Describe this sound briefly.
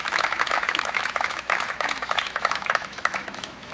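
A crowd of wedding guests applauding.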